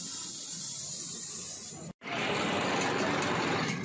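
Paint spray gun hissing steadily as it sprays a carved plaster facade. About two seconds in it cuts off abruptly and a louder, rough steady noise takes over.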